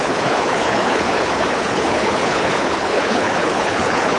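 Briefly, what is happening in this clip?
Steady rushing of a mountain river flowing through a rocky gorge.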